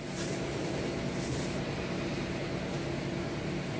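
Plastic wrap rustling faintly as it is peeled off a frozen pizza, over a steady low room hum.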